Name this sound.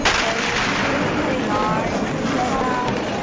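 starting pistol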